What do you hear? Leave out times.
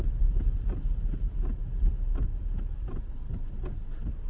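Car interior driving noise on a rain-soaked road: a steady low rumble with tyre hiss from the wet surface and rain ticking on the windshield as the wipers sweep.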